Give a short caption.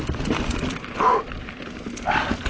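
Mountain bike rolling fast down a loose dirt trail: a continuous rumble of tyres on dirt and gravel, full of small clicks and knocks from the bike rattling over the ground. The rider breathes hard and grunts briefly a few times.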